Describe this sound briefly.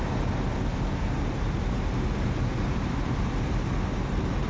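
Steady hum of an idling vehicle engine over road traffic noise.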